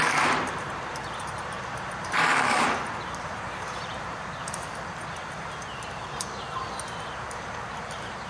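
Horse snorting twice: two short, loud blasts about two seconds apart, followed by faint hoof steps in soft arena dirt.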